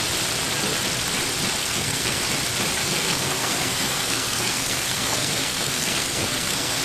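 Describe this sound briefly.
Battered, galbi-marinated pork pieces deep-frying in a tray of hot oil, with a steady, dense sizzle and crackle of bubbling fat.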